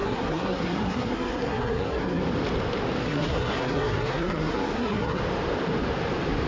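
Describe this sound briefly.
Wind buffeting the microphone over the wash of surf on a beach: a steady, even low rumble and hiss, with a few faint clicks.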